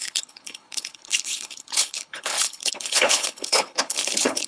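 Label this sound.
plastic wrap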